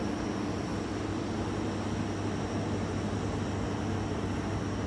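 Jet engines of a Thai Airways widebody airliner running close by on the apron: a steady, unbroken noise with a low hum and a faint high whine.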